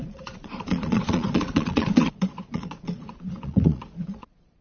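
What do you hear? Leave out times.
Wire whisk beating thin crepe batter in a glass bowl: a fast, dense clicking and tapping of the wires against the glass.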